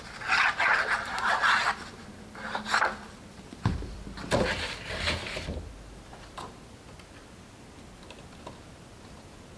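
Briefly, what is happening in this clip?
Cardstock being handled: paper rustling, scraping and rubbing in irregular bursts as a glued panel is pressed onto the side of a cardstock box, with a few soft knocks.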